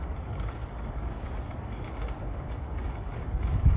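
Steady low rumble and hiss with faint scattered clicks, and a few stronger low thumps near the end.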